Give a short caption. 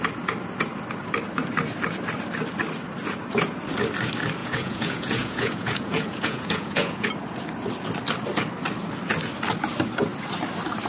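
Wire balloon whisk beating butter, sweetened condensed milk and sugar by hand in a bowl, the wires clicking and scraping against the bowl in quick, uneven strokes.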